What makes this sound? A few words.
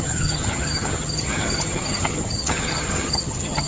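dog licking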